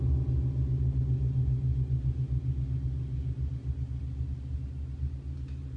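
Low bass notes struck on a Yamaha CP-70 electric grand piano and held, a deep drone with a wavering beat that slowly dies away.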